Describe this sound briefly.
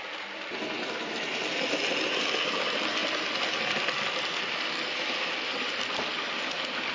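Model railway train of passenger coaches running along the track: a steady rattle of wheels on rails with a few clicks from rail joints.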